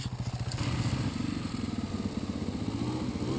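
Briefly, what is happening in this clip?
Dirt bike engines running.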